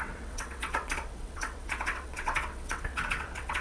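Computer keyboard keystrokes: quiet, irregular key clicks, several a second, as text is cut, pasted and saved in an editor.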